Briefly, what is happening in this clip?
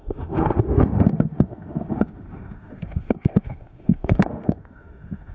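Water sloshing and splashing as a bass is released into a pond, heard through a waterproof camera held at the surface.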